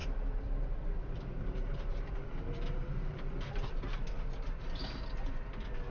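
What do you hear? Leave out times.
Tractor engine running, heard from inside the cab while the tractor drives slowly. Frequent light clicks and knocks sound over the steady engine note.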